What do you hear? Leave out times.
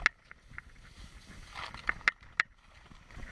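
Skis running over hard, rutted glacier snow, a steady scraping hiss.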